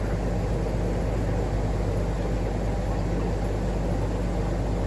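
Steady low hum under an even hiss, unchanging throughout: fishroom equipment running.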